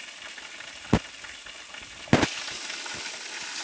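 Steady hiss of water falling at a waterfall, broken by a sharp click about a second in and a heavier knock a little after two seconds.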